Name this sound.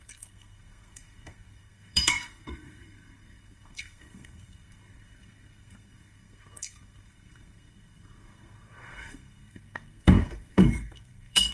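spoon and bowl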